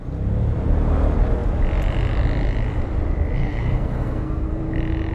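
Yamaha XMAX 250 scooter's single-cylinder engine running through an aftermarket sport exhaust while riding, under steady road and wind noise. A few short high-pitched tones come about one and a half, three and a half and four and a half seconds in.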